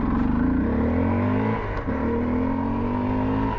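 Honda CRF 250L's single-cylinder four-stroke engine accelerating hard in sand, its pitch rising through a gear, shifting up about two seconds in, then rising again and dropping off near the end.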